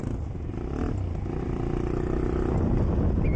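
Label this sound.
motorcycle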